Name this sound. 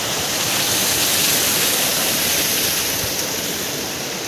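waterfall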